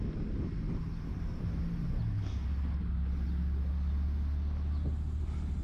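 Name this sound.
wind noise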